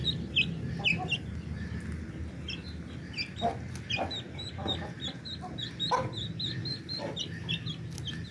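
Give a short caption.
Thai Aseel chickens feeding.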